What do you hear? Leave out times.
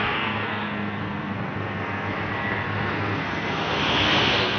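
Highway traffic going by: the tyre noise of cars and trucks swelling and fading as each passes.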